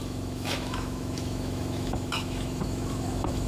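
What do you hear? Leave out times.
A metal hoe blade scraping and chopping into packed soil and grit.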